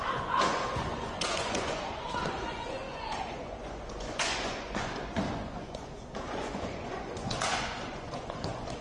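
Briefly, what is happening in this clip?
Inline hockey play: the plastic puck and sticks give frequent sharp clacks and thuds.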